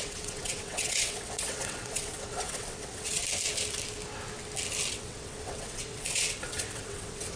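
Dry seasoning mix poured from a silicone bowl onto cut jicama sticks: faint, short pattering hisses of the powder and granules landing, coming in small spurts every second or so.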